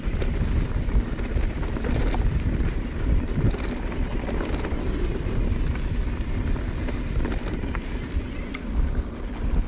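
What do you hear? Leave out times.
Wind buffeting the microphone over a steady low rumble, with scattered light clicks and rattles.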